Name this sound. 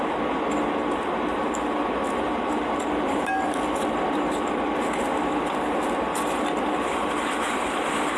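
chewing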